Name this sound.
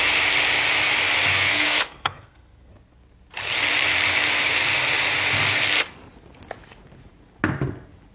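cordless drill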